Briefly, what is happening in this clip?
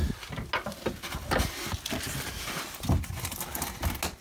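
Irregular clicks, knocks and clunks of a steel lower suspension arm (wishbone) and its bolts being handled and offered up into place by hand.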